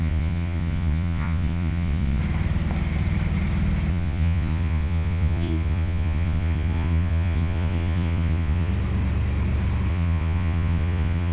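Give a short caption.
Genie Z-45/25J articulating boom lift's power unit running with a steady low hum as the boom is operated.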